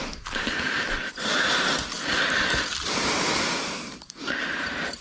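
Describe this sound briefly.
Handling noise as a rope is uncoiled by hand over a wire-mesh prawn pot: uneven rustling and scraping.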